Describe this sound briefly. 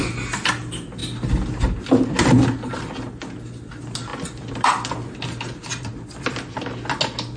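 Scattered clicks, knocks and rustles of cables and a plastic power adapter being handled and plugged in, over a faint steady low hum.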